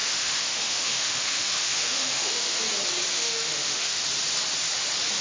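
Steady hiss of garden fountain jets splashing into a pool, with faint distant voices.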